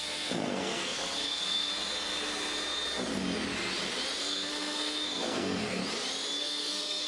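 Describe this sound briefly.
WEN Snow Blaster 5662 13.5-amp electric snow thrower running, its electric motor and auger whining steadily.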